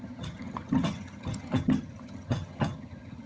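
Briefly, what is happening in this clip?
Homemade magnet-and-spring rocking mechanism with a roller-chain drive running.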